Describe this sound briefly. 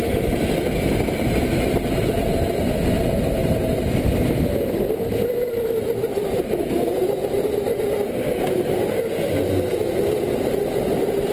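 Go-kart running flat out on a track, heard from on board: its motor's pitch rises and falls with the throttle through the corners, over a steady rush of road and wind noise.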